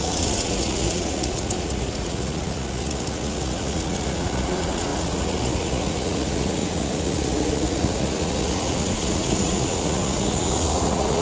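Steady jet aircraft noise on an airport apron: a continuous rushing rumble with a thin high whine on top, which grows a little stronger about nine and a half seconds in.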